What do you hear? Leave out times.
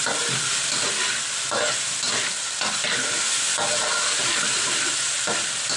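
Chopped garlic and onion sizzling in hot oil in a pan, with a steady hiss, while a spatula stirs them, scraping and clicking against the pan.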